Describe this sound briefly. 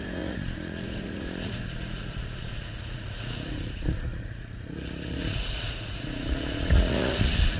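KTM 250 EXC two-stroke dirt bike engine being ridden hard, revving up and dropping back over and over as the rider works through the gears, heard from the rider's helmet.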